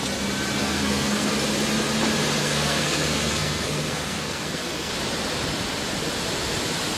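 Steady outdoor background noise, with a low droning hum through the first half that fades out about three and a half seconds in.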